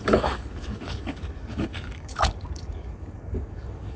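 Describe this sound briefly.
Small splashes and drips of lake water as hands hold a sturgeon at the surface for release.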